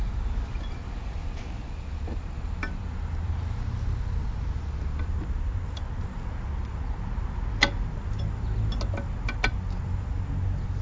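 Light metallic clicks and clinks from a camshaft being set into and turned in the journals of a GM Ecotec L61 aluminium cylinder head. A few faint ticks come first, then one sharper click about seven and a half seconds in and a quick cluster of clicks a second or so later, over a low steady rumble.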